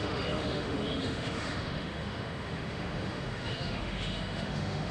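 Outdoor balcony ambience: a steady low hum of city background noise, with many short, high bird chirps scattered throughout.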